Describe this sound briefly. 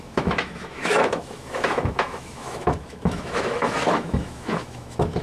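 Irregular clicks, knocks and scraping of someone handling the back of a small refrigerator and taking hold of its power cord.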